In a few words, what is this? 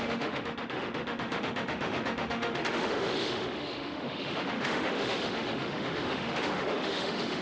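machine gun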